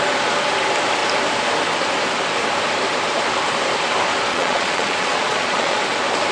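Water running steadily into hatchery incubation trays of rainbow trout eggs, an even rushing splash that does not change.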